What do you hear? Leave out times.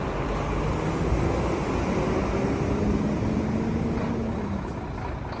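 Heavy diesel trucks driving past one after another.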